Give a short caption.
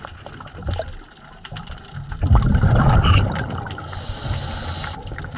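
Scuba regulator breathing heard underwater.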